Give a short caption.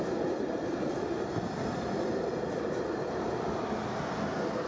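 Electric double-deck intercity passenger train passing over a level crossing: its wheels clatter louder as it approaches.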